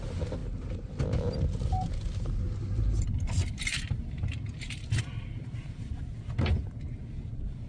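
Chevrolet pickup truck driving over beach sand, heard from inside the cab: a steady low rumble with light rattling and jangling. A sharp knock comes about six and a half seconds in.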